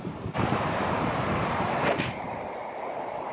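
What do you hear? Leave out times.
Wind buffeting the microphone throughout.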